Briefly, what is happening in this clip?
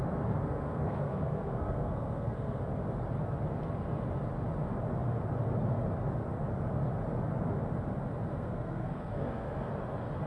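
The erupting Cumbre Vieja volcano, its vent fountaining lava, heard as a steady low rumble with no separate blasts.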